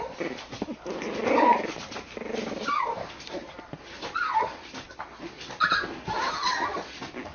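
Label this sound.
puppy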